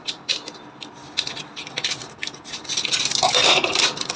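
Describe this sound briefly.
Food-prep handling sounds: scattered sharp taps and knocks on the countertop and bowl, among them an egg cracked into the bowl, with spells of crisp rustling and clicking.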